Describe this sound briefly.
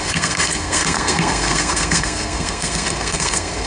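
Soft, irregular clicks and rustles of fingers and fingernails handling thin macramé cord on the work board.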